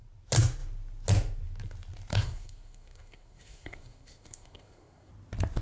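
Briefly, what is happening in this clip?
Thick slime being squeezed, pressed and folded by hand, giving irregular clusters of sharp pops and crackles.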